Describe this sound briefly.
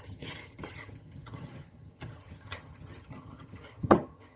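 A person slurping and lapping milk and Cap'n Crunch Strawberry Shortcake Crunch cereal out of a cupped hand, with wet chewing and panting between mouthfuls.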